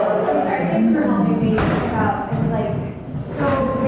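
A white metal folding chair is set down on the stage floor with a single sharp thump a little under two seconds in, over voices.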